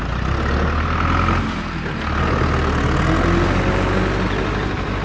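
Heavy truck engine running with a steady low rumble.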